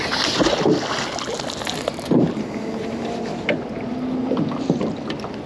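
A few knocks and thumps on a small boat, the loudest within the first second and another a little after two seconds, over a steady rush of wind noise.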